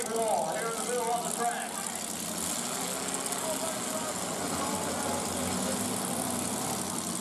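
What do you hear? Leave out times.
Several demolition derby cars' engines running together in the arena, a steady mechanical drone.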